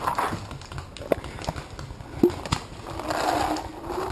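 Paintballs pouring from a pod into a paintball marker's hopper, a dense rattle about three seconds in, the sound of reloading. A few sharp cracks come earlier.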